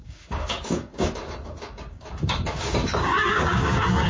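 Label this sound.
horse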